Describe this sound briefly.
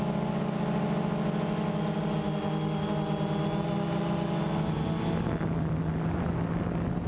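DJI Phantom II quadcopter's motors and propellers buzzing loudly, heard from the camera on the drone itself. The pitch is steady.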